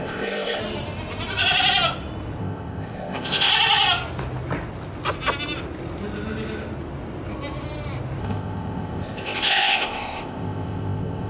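Teddy goats bleating three times: loud, wavering calls each under a second long, about one and a half seconds in, about three and a half seconds in and about nine and a half seconds in. Quiet voices murmur in the gaps.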